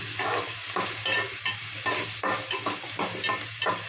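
Sliced onions with ginger-garlic paste frying in oil, stirred in a large metal pot with a metal ladle: the ladle scrapes the pot about two or three times a second over a steady sizzle, as the onions are sautéed towards semi-brown.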